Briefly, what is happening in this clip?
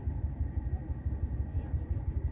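Vintage tractor engine idling with a rapid, even low beat.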